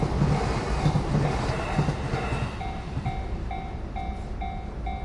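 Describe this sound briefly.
Japanese level-crossing warning bell ringing in a steady, rapid, repeating ding while a train passes, its wheels clattering rhythmically over the rail joints.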